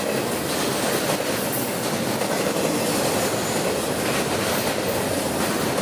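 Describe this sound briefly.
Double-stack intermodal freight train's well cars rolling past close by: a loud, steady clatter of steel wheels on the rails.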